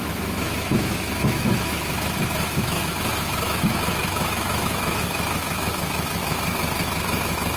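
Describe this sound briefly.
Sonalika DI 750 tractor's diesel engine running steadily while it hauls a trolley loaded with bamboo.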